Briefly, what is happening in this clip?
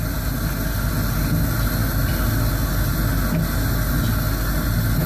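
Steady low rushing noise of a gas stove heating a pot of water, with a few faint soft plops as balls of glutinous rice dough are dropped into the water.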